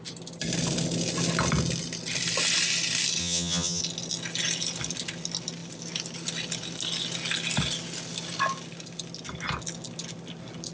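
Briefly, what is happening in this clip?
Kitchen sounds.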